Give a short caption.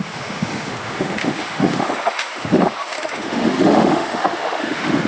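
Wind buffeting the microphone of a camera on a moving bicycle, in uneven low rumbling gusts over faint street noise.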